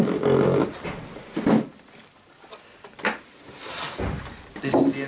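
Cardboard model-train-set box being handled and opened: a few knocks and scrapes as the inner box is slid out of its sleeve.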